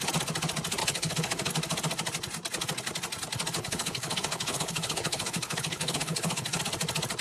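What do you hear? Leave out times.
Antique treadle sewing machine stitching fast and continuously, its needle running up and down through the hoop-stretched fabric in free-motion embroidery.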